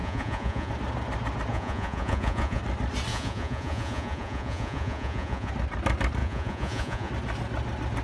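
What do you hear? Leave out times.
John Deere two-cylinder tractor engine running at a steady, low idle with an even pulsing beat while the tractor is driven on a flatbed trailer.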